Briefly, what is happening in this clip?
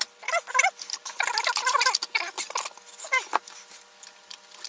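Plastic case of a 12 V sealed lead-acid battery scraping and squeaking as it is slid into a UPS's sheet-metal chassis, with scattered clicks and knocks of handling.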